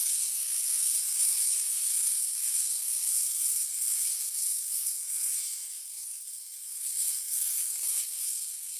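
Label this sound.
hiss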